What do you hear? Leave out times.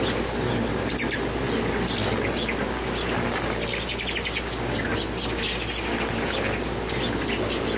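Hummingbirds' faint, high, short chip and chatter calls around a nectar feeder, scattered throughout.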